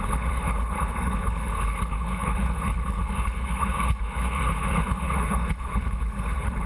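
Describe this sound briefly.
Steady rushing rumble of wind buffeting a handlebar-mounted camera's microphone on a road bike ridden at speed.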